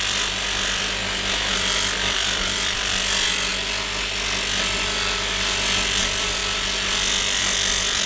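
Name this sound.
grinder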